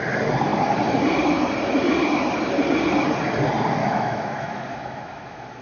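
Alstom Citadis 403 tram passing close by on grassed track: a steady rumble of wheels on rail with a faint high whine from the running gear, loud at first, then fading over the last couple of seconds as the tram pulls away.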